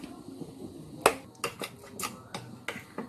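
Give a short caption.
A spoon clinking against a bowl while stirring a thick flour-and-milk batter.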